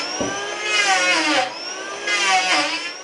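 Electric hand planer running on a timber beam. Its motor whine sags in pitch and recovers three times, about once every second and a half, as the blades bite into the wood.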